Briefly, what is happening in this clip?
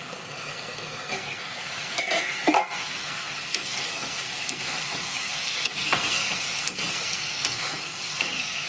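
Okra (bhindi) masala sizzling in a kadai as it is stirred with a spatula: a steady frying hiss with scattered scrapes and clicks of the spatula against the pan.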